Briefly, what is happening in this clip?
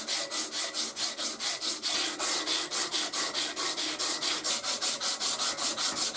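Hand file rasping across the steel of a pair of pliers, taking rust and scratches off before nickel plating.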